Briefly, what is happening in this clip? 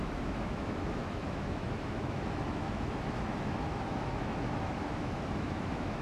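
Pacific Ocean surf at a king tide, waves breaking and washing in foam over a flooded beach and rocks, a steady rush of water with wind buffeting the microphone.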